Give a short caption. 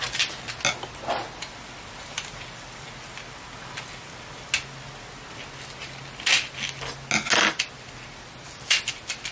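Scissors snipping at a small clear plastic package, with the plastic clicking and crackling as it is handled: scattered sharp clicks.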